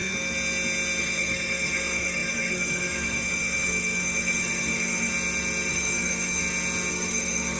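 Water-cooled CNC router spindle at about 10,000 RPM, driving a 1/8-inch two-flute carbide end mill that is boring holes in aluminum plate. It gives a steady, even hum of several held tones.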